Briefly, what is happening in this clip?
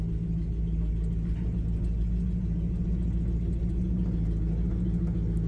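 Car engine and tyres rumbling steadily as the vehicle drives over the wooden plank deck of a covered bridge, heard from inside the cab.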